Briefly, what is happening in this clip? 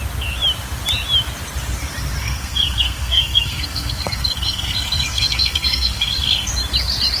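Several small songbirds singing faintly, with overlapping quick trills and chirps throughout, over a low steady rumble. A few faint clicks.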